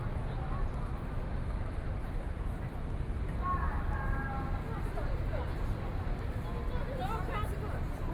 Nanyang Street, Taipei - soundwalk
soundwalk, Sony PCM D50 + Soundman OKM II
台北市 (Taipei City), 中華民國, 1 May 2013, ~18:00